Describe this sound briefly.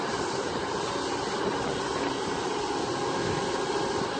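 Kobelco SK200-10 hydraulic excavator running steadily under load as it swings and digs, diesel engine and hydraulics droning.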